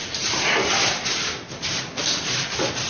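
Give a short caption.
Repeated, irregular rubbing strokes over a painted wooden tabletop, faint: wiping off the paint scrapings and dust left after the finish has been scraped back.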